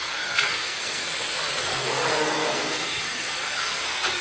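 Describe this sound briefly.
Steady hiss of exhibition-hall background noise.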